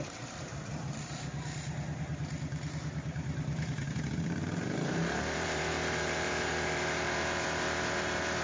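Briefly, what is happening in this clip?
Modified lawn tractor engine in a tug-of-war pull.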